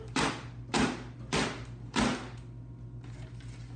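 Four sharp hits about half a second apart, a fist punching through the paper sheet stretched over a punch box, each hit followed by a brief papery rustle.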